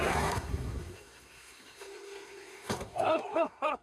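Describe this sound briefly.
Traxxas X-Maxx RC monster truck's brushless electric motor whining at full throttle, the whine falling away.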